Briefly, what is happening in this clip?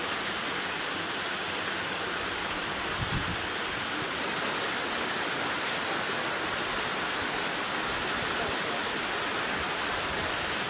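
Steady rush of a moorland stream pouring over the lip and down into a deep limestone pothole shaft, with a few soft low rumbles.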